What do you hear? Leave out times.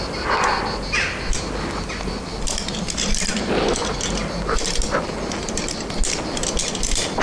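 A rock climber on the move: quickdraws and carabiners clinking on his harness, with hands and climbing shoes scuffing and tapping the rock, in irregular short sounds, several in a row at times.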